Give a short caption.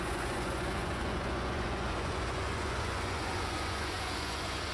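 Several antique farm tractor engines running as the tractors drive past one after another.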